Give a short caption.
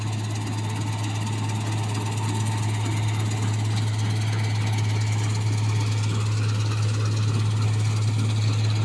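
New Holland 3790 combine harvester running as it cuts wheat: a steady low hum with machinery noise, growing slowly louder as the machine comes closer.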